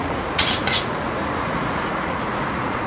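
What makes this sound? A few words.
traffic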